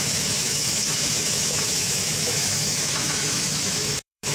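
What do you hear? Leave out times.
Sliced onions and ginger-garlic paste sizzling steadily in hot oil in a karahi while they brown, stirred with a wooden spatula that scrapes and taps the pan now and then.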